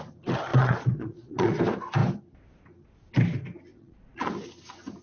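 Product props being moved and set down on a table: a series of short scrapes and knocks.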